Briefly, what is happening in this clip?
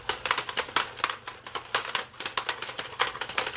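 Rapid, irregular plastic clicking and clacking of a two-player Iron Man vs Hulk fighting toy, its punch controls being mashed by both players.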